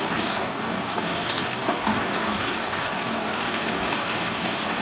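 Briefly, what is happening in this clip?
Beef stew broth simmering in a wok-style pan with a steady hiss, and a few sharp clacks of a wooden spatula and spoon against the pan as it is stirred.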